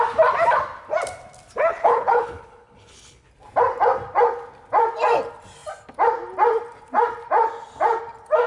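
A leashed protection-training dog barks repeatedly under agitation from a decoy, about two sharp barks a second, with a pause of about a second near the middle.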